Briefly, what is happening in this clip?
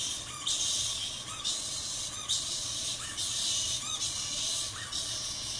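A roost of bats calling. First comes a loud, dense, steady high-pitched chorus.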